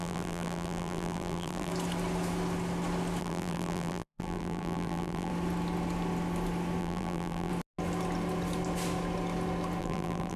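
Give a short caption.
Water pouring steadily from a hose into a tub, with a pump running, as water is circulated through a metal cooling plate under test.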